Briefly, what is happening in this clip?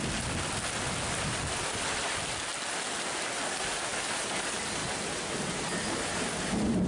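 Thunderstorm: rain falling steadily and hard.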